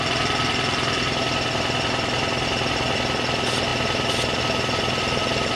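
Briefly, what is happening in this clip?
A portable electric piston air compressor running steadily while it pumps up its tank. Its motor hums and the pump beats in a fast, even pulse.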